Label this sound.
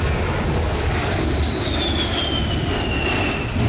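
military aircraft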